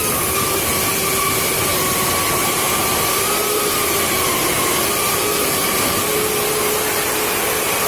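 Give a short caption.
Brushless motors and ducted propellers of a small FPV cinewhoop drone whining in flight.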